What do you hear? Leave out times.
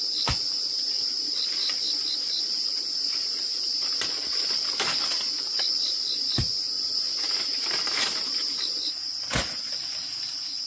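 Steady high-pitched chorus of insects, with short runs of rapid chirping.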